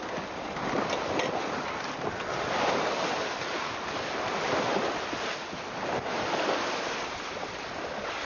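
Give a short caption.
Water rushing along the hull of a sailing yacht beating to windward under sail, with wind buffeting the microphone.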